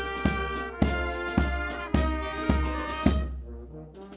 Court-St.-Étienne, Belgique - Fanfare
During the annual feast of Court-St-Etienne, the local fanfare is playing, walking in the streets. This is called : La fanfare de Dongelberg.